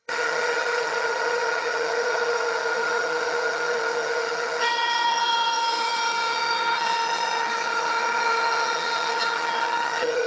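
About a second of silence, then a woodworking power tool running with a loud, steady high whine. Its pitch pattern changes abruptly about halfway through and again near the end.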